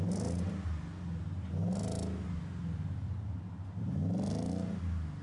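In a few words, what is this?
truck exhaust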